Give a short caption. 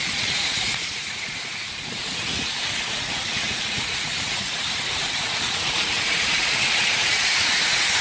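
Steady rushing noise of heavy rain together with vehicle and tyre noise on a wet road.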